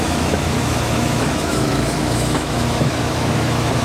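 Small gas engine of an Eastonmade firewood splitter running steadily at constant speed, driving the splitter's hydraulics while it is in use on a four-way wedge.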